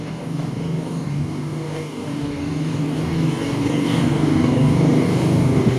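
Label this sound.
engine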